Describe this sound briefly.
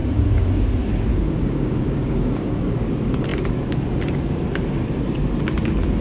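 Steady low rumble of indoor background noise.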